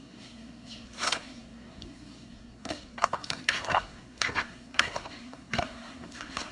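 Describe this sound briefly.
A metal spoon and chopsticks clinking and scraping against a plastic mixing bowl as a salad of snow fungus and onion is tossed.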